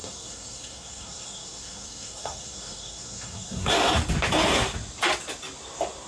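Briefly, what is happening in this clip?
Crickets chirping steadily.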